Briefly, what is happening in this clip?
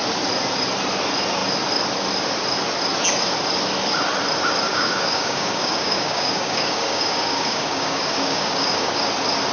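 Outdoor spring ambience.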